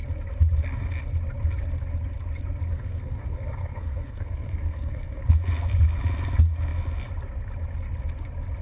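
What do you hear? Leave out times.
Motorboat engine running steadily, a low rumble.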